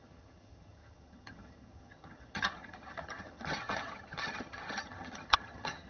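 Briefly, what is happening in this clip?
Irregular clicks and clatters of small hard objects being handled and knocked together.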